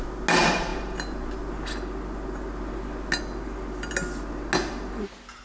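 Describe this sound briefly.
Sharp knocks and metallic clinks from a small magnetic kitchen towel hanger being handled: three loud knocks.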